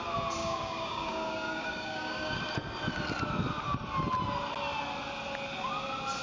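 Emergency vehicle sirens wailing, several at once, their pitches slowly rising and falling and overlapping.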